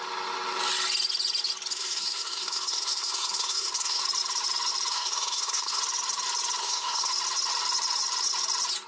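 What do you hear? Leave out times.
Drill press driving a hole saw through eighth-inch steel plate, a steady high cutting sound.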